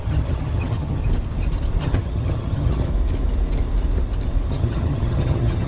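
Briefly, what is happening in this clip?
Ikarus C42 ultralight's propeller engine running steadily as the aircraft rolls along the runway, with a heavy low rumble.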